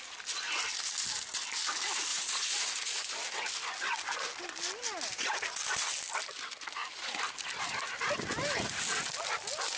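A Cane Corso whining faintly a few times in short rising-and-falling whines, over steady scuffing and crunching on gravel and grass.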